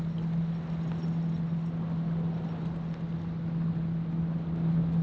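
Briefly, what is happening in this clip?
A steady engine hum at a constant pitch, growing louder over the whole stretch as if drawing nearer, over a constant wash of wind and river noise.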